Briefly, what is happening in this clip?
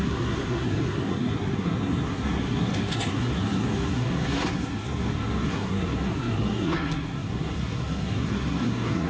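Case CX80 excavator's diesel engine and hydraulics running under load, heard from inside the cab, its pitch shifting as the boom and thumb are worked.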